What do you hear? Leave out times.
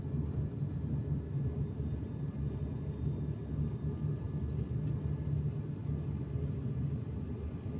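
Steady, loud drone of an airliner in flight heard inside the passenger cabin, heaviest in the low end, with faint steady whining tones above it.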